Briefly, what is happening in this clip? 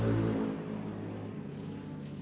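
A motor engine running, possibly a passing motorbike.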